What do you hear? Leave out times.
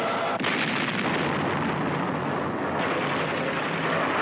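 Dense, continuous battle noise of shipboard anti-aircraft guns firing, mixed with the engine drone of attacking aircraft, whose pitch falls as planes dive past.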